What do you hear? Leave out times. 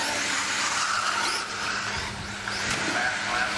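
Several 1/8-scale radio-controlled late model race cars lapping an oval, their motors whining high and steady as they circle.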